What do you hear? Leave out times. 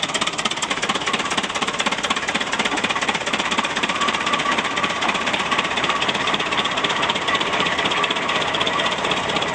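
Large antique gasoline tractors on steel lugged wheels driving past, their engines running with a rapid, even beat.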